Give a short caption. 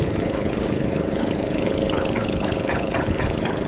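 An engine running steadily at idle, a low even drone, with scattered light clicks and taps over it.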